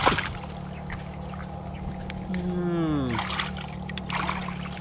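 Muddy water splashing and sloshing as hands grab at a snakehead fish in a shallow pool, in bursts near the start and again about three and a half seconds in. Just before the second burst, a short call that falls in pitch.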